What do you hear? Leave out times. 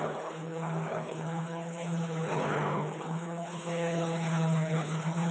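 Handheld electric circular saw running steadily with a constant motor whine, cutting into the foot of a wooden door frame.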